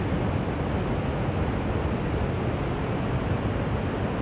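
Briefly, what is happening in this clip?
Waterfall: falling water in a steady, dense rush that does not change.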